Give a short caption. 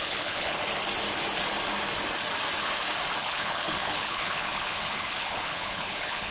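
Masala and green peas frying in an aluminium pan.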